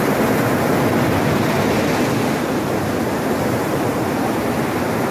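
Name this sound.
ocean waves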